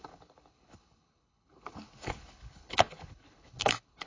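Stiff clear plastic clamshell packaging crackling and snapping as it is handled and pulled open, with several sharp crackles in the second half.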